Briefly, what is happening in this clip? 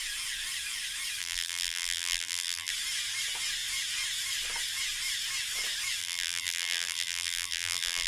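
Small LEGO Power Functions electric motors whirring steadily as they drive the fountain's pneumatic pump and jet mechanism.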